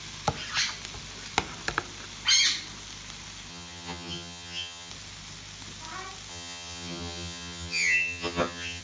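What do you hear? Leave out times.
Vegetables sizzling in a frying pan while a spatula stirs them, with sharp clicks and scrapes of the utensil against the pan.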